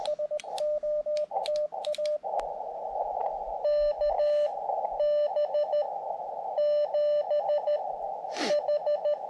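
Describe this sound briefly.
Morse code (CW) from a portable ham radio transceiver, a single steady tone of about 600 Hz keyed in dots and dashes to call CQ.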